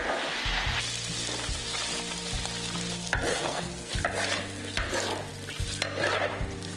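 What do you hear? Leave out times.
Chopped dried chilies and garlic frying in hot oil in a wok.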